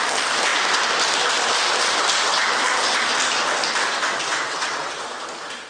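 A room of people applauding, a dense steady patter of many hands clapping that fades out near the end.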